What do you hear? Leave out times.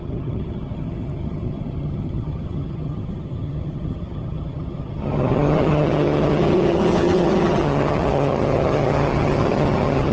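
Semi-truck traffic: a steady low rumble of big-rig engines and road noise.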